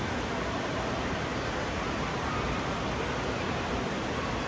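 Steady rush of running water from the slides and splash features of an indoor waterpark, an even wash of noise with no distinct events.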